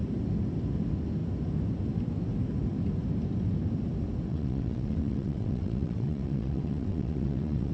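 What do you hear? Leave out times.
Cabin noise of an Airbus A321 from a window seat during the takeoff roll: the jet engines at takeoff power and a steady, deep rumble from the runway that holds level throughout.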